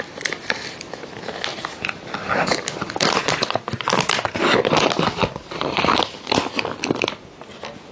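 Freeze-dried meal pouch crinkling and crackling as its zip-lock top is pulled open and a spoon stirs the rehydrating meal inside. The loudest crinkles come between about three and six seconds in.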